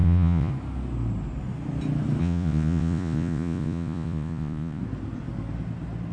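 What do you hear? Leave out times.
Street traffic going by.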